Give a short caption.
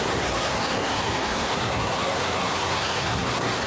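Steady rushing hiss of small waves breaking on a sandy beach.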